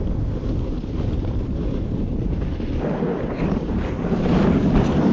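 Wind buffeting an action camera's microphone while snowboarding down a run, mixed with the snowboard sliding and scraping over the snow; the rush grows louder from about two and a half seconds in.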